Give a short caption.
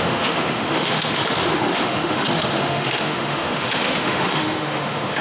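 Hitachi Zaxis 200-5G hydraulic excavator working, its diesel engine running with a steady hum.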